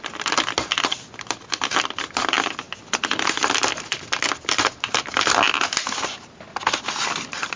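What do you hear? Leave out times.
Crinkling, crackling and tearing of a toy's plastic blister pack and card backing as it is cut open with a hobby knife and pulled apart by hand, with many sharp clicks and crackles.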